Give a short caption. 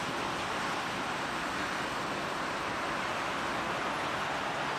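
Steady, continuous vehicle noise that stays at an even loudness throughout, with a faint hum in it.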